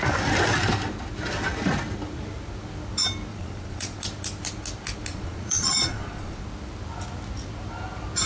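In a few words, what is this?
eggshell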